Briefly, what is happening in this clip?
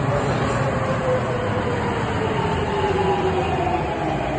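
Sapporo subway Namboku Line train (a rubber-tyred 5000 series) arriving at the platform, its rumble building as it approaches.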